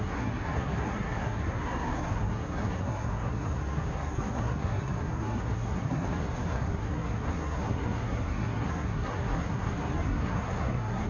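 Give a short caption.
Steady wind and road noise picked up by an action camera mounted on the outside of a moving car: a dense, heavy rumble of airflow, tyres and engine, with a thin high whine running over it.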